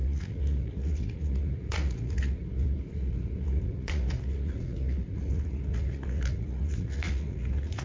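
Hands turning over a Motorola flip phone in a black leather case: a few sharp clicks about 1.5, 3.5 and 6.5 seconds in, and light rustling of the leather, over a steady low hum.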